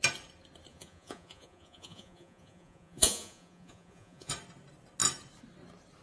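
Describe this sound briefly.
About six sharp clicks and clinks of a large glass jar with a wire-clamp lid being handled and wiped.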